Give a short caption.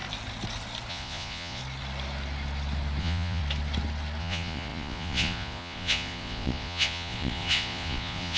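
Greyhound track's mechanical lure running on its rail.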